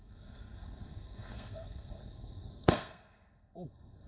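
A single firecracker bang about three seconds in, sharp and short, with a brief echoing tail in the woods. The tester judges this one a poor firecracker.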